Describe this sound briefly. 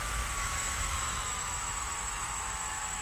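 A 100 mm 3D-printed electric ducted fan with an 18-blade fan, driven by an NTM 1400kv 35 mm brushless motor, spinning down after the power is cut. It makes a whine that falls steadily in pitch and fades.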